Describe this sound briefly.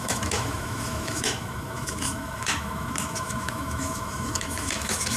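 Hard plastic toy garage playset clicking and clacking as it is folded shut and handled: a series of sharp separate clicks.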